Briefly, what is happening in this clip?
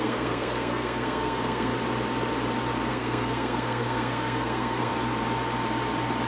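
Steady hum and whoosh of grow-room ventilation: oscillating fans and ducted air running.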